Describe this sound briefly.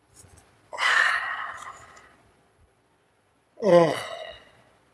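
A man's weary sighs as he settles down to rest.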